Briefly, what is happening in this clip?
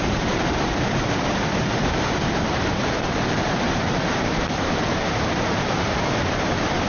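Steady rush of a mountain stream tumbling over rocks.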